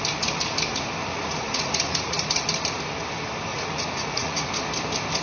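A stainless-steel flour sieve being tapped rapidly by hand to sift gram flour through its mesh, about five light metallic taps a second, with a brief pause about halfway through. A steady low hum runs underneath.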